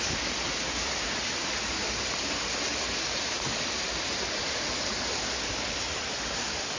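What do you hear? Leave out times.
Mini waterfall on a jungle stream: a steady rush of falling, splashing water.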